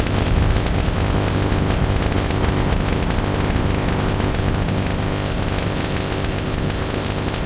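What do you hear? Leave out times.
Open-cockpit biplane's engine running loud and steady while the plane rolls on the ground, with propeller blast and wind buffeting the microphone.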